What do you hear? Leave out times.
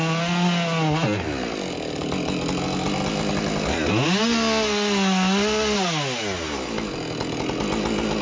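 Two-stroke chainsaw cutting wood at high revs, its engine pitch sagging and recovering as the chain bites.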